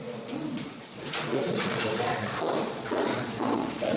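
Indistinct murmuring voices in a classroom, with three sharp bumps in the second half as the hidden phone is handled.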